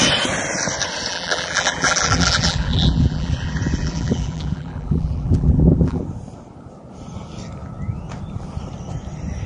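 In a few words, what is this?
RC car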